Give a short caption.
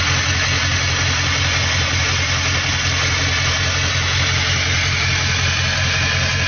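Ford 6.0 Power Stroke V8 turbodiesel idling steadily.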